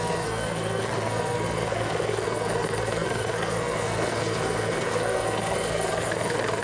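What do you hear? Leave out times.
Helicopter hovering overhead during a winch hoist, its rotor and turbine engines running steadily, with a constant high whine above the rotor noise.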